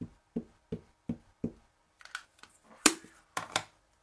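An ink pad tapped onto a clear stamp on an acrylic block, six soft thuds about three a second; then a few sharper clacks as the acrylic block is handled, the loudest about three seconds in.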